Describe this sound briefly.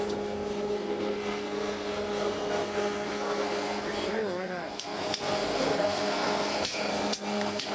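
Snowmaking fan gun running: a steady rushing blast of air and spray over a steady motor hum.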